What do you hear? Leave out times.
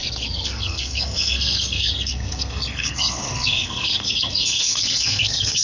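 A brood of chicks peeping continuously.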